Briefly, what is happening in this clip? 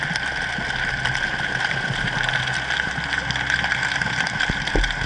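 Underwater sound picked up by a camera in its waterproof housing.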